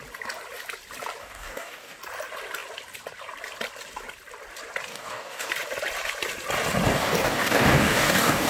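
Water splashing and trickling in a shallow stream, with small scattered splashes, then heavier, louder splashing from about six seconds in as something wades through the water.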